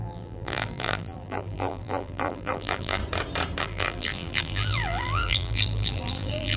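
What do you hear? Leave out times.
Javan myna singing.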